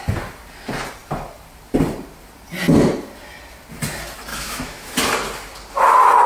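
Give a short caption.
Hand-held dumbbells being moved and set down: a series of separate knocks and clunks.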